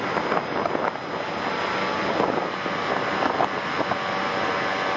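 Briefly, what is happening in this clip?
Electric motor and propeller of an FPV Raptor RC plane whining in flight, over a steady rush of wind on the onboard microphone.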